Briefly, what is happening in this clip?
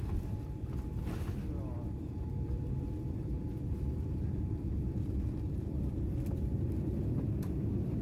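Airliner cabin noise during the landing rollout.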